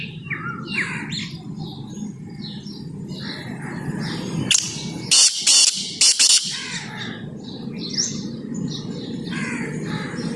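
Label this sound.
black francolin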